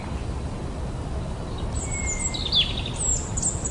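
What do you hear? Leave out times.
Songbirds chirping and trilling in quick, high notes over a faint steady background hiss.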